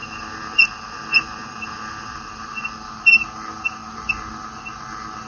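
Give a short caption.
Pyle PT-659DU dual cassette deck running with a faint steady whir of gear noise and about seven short, high squeaks at uneven intervals.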